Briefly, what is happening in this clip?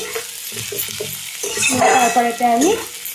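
Sliced onions and green chillies frying in oil in a steel kadai, sizzling while a spatula stirs and scrapes them around the pan.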